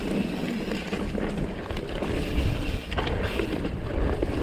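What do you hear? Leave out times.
Wind buffeting a GoPro's microphone while a mountain bike descends a dirt singletrack at speed, with the tyres rumbling over the ground and the bike knocking and rattling over roots and bumps.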